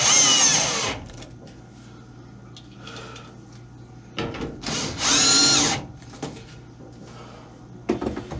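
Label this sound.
power drill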